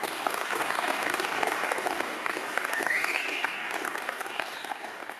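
A group of people clapping together, a dense run of claps with a short rising call about two and a half seconds in, fading out toward the end.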